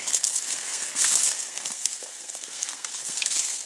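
People walking through brushy forest undergrowth close to the microphone: leaves and branches brushing against clothing and a backpack, with scattered twig cracks and crunches underfoot, and a louder swish of leaves about a second in.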